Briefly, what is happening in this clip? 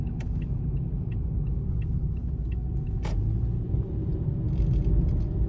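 A car driving through city streets.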